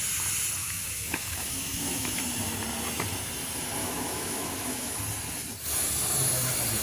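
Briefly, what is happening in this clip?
Compressed-air paint spray gun with a gravity-feed cup spraying paint.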